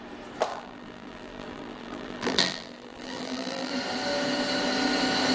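Two sharp clicks, then an electric motor spins up a little past halfway, its whine rising quickly in pitch and settling into a steady, louder run.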